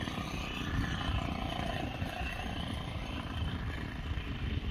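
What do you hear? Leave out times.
Quarter-scale radio-control Tiger Moth biplane's engine running as the model comes in low to land.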